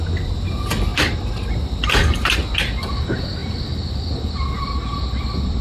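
A few sharp snaps and knocks as a long pole hooks and pulls at tree branches, the loudest about two seconds in, over a steady low rumble and a faint steady high whine.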